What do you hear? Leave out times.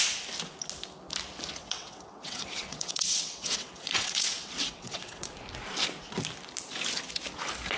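Crunchy slime kneaded and squeezed by hand, giving off an irregular run of sharp little clicks and pops.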